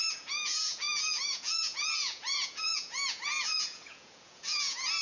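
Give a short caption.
Noisy miner calling.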